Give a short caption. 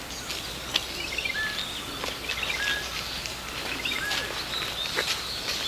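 Small birds chirping over steady low outdoor background noise.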